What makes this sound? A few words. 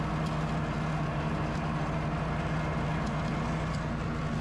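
lawn mower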